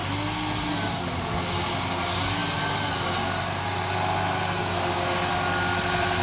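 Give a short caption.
Liebherr L554 wheel loader's diesel engine running under load as the loader drives back and forth. A whine rises and falls with its movement.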